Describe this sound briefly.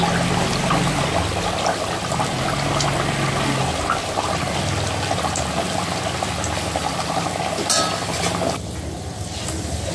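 A potato-stuffed kachori deep-frying in hot oil in an iron karahi.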